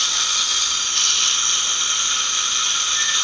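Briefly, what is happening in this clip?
Dental micro-suction running: a fine suction tip drawing air and fluid at an implant site, giving a steady high-pitched hiss.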